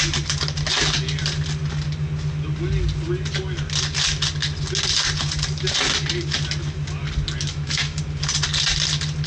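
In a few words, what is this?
card pack wrapper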